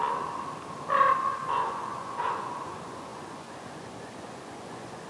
Russia, Arkhangelsk Region, river Shirshima - raven in the forest
raven in the forest, spring
ворон в лесу весной
13 May 2012, 17:00